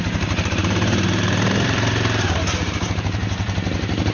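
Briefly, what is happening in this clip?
Yamaha Kodiak ATV's single-cylinder engine idling with a steady pulse.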